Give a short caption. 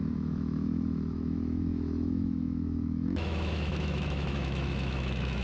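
Honda CRF450R dirt bike's single-cylinder four-stroke engine running hard, heard from on the bike.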